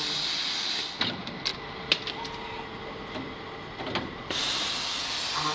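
Automatic circular saw machine for steel round bar running with a steady hum and hiss. The hiss drops away about half a second in for roughly three seconds, during which several sharp metallic clinks sound, then the steady running sound returns.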